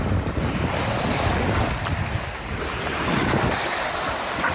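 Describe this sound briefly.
Small waves lapping and breaking on a sandy beach, with wind buffeting the microphone in gusts.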